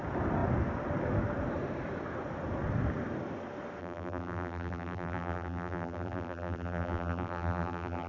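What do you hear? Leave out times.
Jet airliner engines running: a continuous rumble and rush.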